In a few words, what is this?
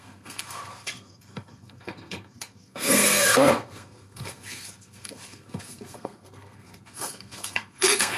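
hand plane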